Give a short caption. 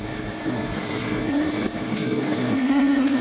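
EMCO Maxxturn 65 CNC lathe running: a steady motor hum over a mechanical whir.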